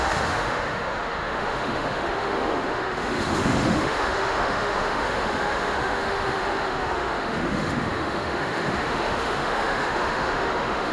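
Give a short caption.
Onboard audio of an FPV model plane in flight.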